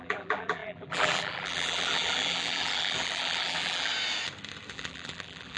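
After a brief run of rapid ticks, an angle grinder's cutting disc cuts through steel flat bar with a loud, steady hiss that stops suddenly. It is followed by the dense, irregular crackle of stick (arc) welding on steel.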